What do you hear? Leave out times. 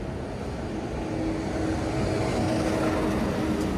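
A car passing close by.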